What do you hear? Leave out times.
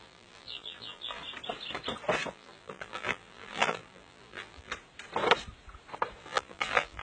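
Bamboo poles knocking and clattering against each other and the raft's bamboo deck as they are handled and fitted, in irregular bursts of short knocks.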